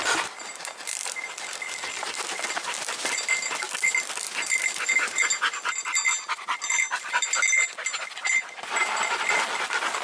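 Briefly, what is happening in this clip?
Dog panting while walking a dirt trail, with crunching footsteps and hoof steps.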